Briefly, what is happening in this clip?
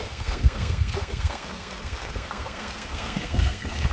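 Water running and trickling steadily.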